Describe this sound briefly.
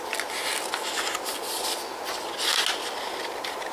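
Double-sided origami paper being folded and creased by hand: scattered crisp crackles and rustles of the paper, with a few sharper snaps.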